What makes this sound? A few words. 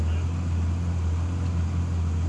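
UTV engine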